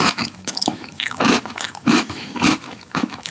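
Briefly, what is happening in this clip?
Close-miked eating of a spoonful of chestnut tiramisu: a wooden spoon scooping into the soft cream.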